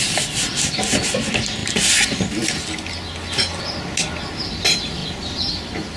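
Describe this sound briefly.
Small blade scraping and slitting along the rubber jacket of an electrical cord.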